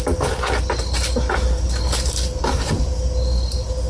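Packaged craft supplies being handled and sorted: irregular small clicks and rustles of plastic and card packaging over a steady low hum.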